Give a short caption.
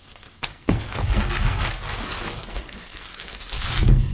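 Unpacking a cardboard shipping box: crinkling and rustling of packing material and bubble wrap, with a few dull thumps as the box and package are moved.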